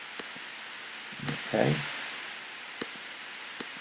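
Three faint, sharp single clicks of a computer mouse button, one shortly after the start and two close together near the end.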